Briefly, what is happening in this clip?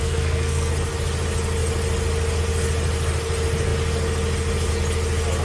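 A canal boat's engine running steadily at low revs, heard from on board the moving boat.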